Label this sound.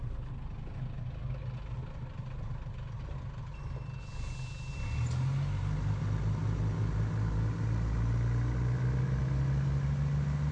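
train engine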